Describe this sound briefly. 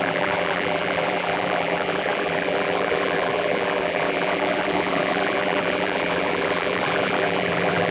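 Bissell ProHeat 2X Revolution Pet Pro (model 1986) upright carpet cleaner running steadily while pushed over carpet: the suction motor's rushing air with a constant whine on top.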